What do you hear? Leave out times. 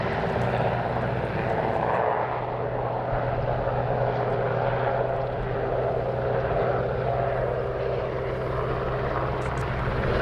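Westland Sea King helicopter in flight, its twin turboshaft engines and main rotor giving a loud, steady sound with a constant low hum beneath.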